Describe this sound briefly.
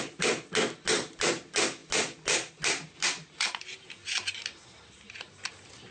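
Steel hammer rapidly tapping an old screwdriver against the outer bearing lock nut of a GM 14-bolt full-float axle hub to back the nut off.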